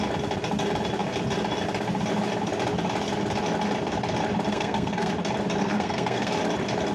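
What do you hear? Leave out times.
Motor-driven wet dhoop cutting machine running, its screw auger pushing incense dough through: a steady mechanical hum with a rattle.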